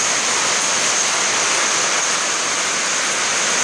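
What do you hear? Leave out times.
Heavy thunderstorm rain pouring down hard and steady, a loud unbroken hiss of downpour on paving and running water.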